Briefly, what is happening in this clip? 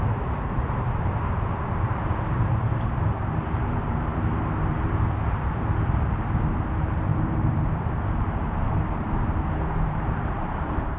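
Steady outdoor background noise.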